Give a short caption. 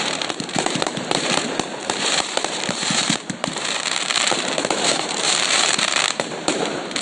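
Fireworks going off in quick succession: a dense, unbroken run of sharp bangs, pops and crackling from aerial bursts.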